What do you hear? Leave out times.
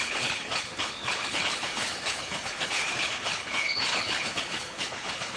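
JR Freight Koki container wagons rolling past, their wheels clattering steadily over the rail joints. Brief high squeaks come here and there over the clatter.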